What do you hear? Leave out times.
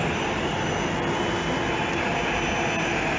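Hyderabad Metro train approaching the platform: a steady, loud rumble with a few faint high whines.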